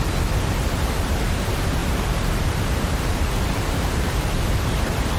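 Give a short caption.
Steady rain falling, an even, unbroken hiss with a deep undertone and no separate drops or thunder standing out.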